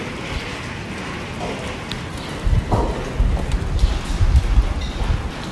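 Steady hiss of water, like rain or rushing floodwater, with a few faint ticks. Low rumbling joins in from about two and a half seconds in.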